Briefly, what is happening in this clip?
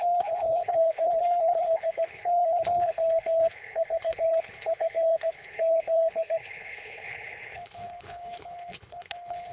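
Morse code (CW) from a QRP shortwave transceiver: a single steady beep keyed on and off in dots and dashes over band hiss.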